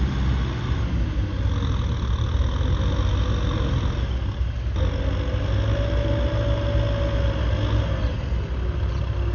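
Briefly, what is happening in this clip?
Kubota M6040SU tractor's diesel engine running steadily as the tractor works a front blade through a flooded field.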